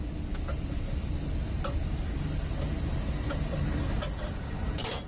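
Spanner clicking on the metal nut and stud of an air filter housing as the filter element's retaining nut is turned, with a sharp metallic clank about five seconds in. A steady low machinery rumble runs underneath.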